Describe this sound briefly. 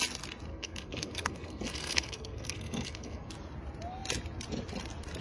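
Plastic snack wrapper crinkling and crackling in irregular bursts as a macaque handles it in its hands.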